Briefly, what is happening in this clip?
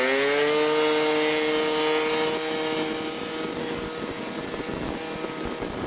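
Two-stroke scooter engine revving up as the scooter pulls away.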